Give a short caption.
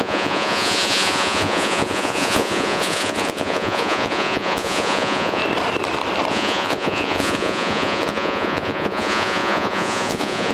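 New Year's Eve fireworks going off all over a city at once: a dense, unbroken barrage of firecracker cracks and rocket bangs.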